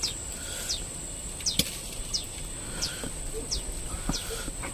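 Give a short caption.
Birds chirping, many short falling chirps scattered throughout, over a steady high-pitched hum.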